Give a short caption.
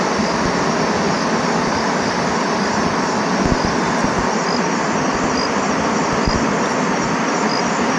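Steady rushing of a forest stream.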